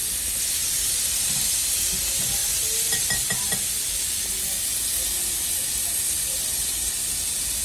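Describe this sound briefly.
Chicken leg quarters sizzling on the hot grates of a preheated gas grill as they are basted with chicken oil and melted butter.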